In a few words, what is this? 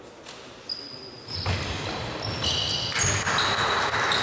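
basketball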